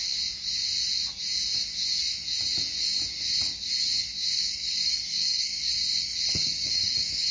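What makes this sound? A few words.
insects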